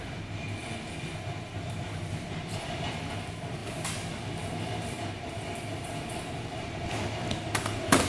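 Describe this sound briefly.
Subway train running, a steady rumble with a held tone, played as part of the performance's soundscape.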